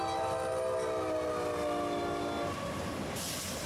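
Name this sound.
freight train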